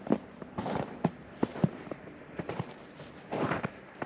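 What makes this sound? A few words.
footsteps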